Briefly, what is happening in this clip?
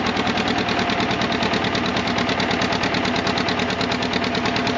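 John Deere Model R's two-cylinder diesel engine running with a rapid, even pulse of firing beats.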